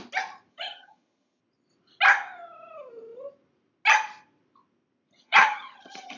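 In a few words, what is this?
dog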